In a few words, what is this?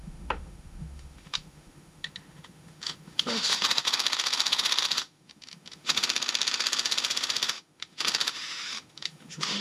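impact driver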